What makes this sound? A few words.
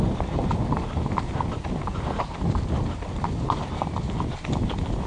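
horse hooves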